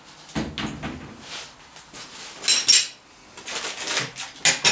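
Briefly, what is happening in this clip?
Metal screw clamps being lifted out of a foam packing tray and set down, with irregular clanks and clinks of metal against metal and other hard parts.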